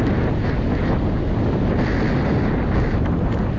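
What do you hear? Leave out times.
Loud, steady wind rumble buffeting a camera microphone held out on a selfie stick while riding an electric unicycle at speed, with a few brief knocks.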